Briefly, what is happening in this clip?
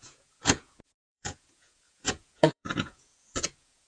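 Snap-off utility knife blade cutting through leather on a cutting mat.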